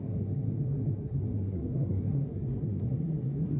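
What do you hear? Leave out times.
Steady low drone of an ATR 72-600's Pratt & Whitney PW127 turboprop engines and propellers, heard inside the cabin during the descent to land.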